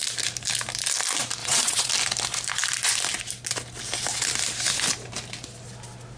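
A trading-card pack's wrapper crinkling as it is torn open and pulled off the cards. The crinkling stops about four and a half seconds in, leaving a faint low hum.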